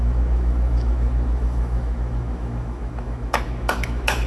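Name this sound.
metal tapping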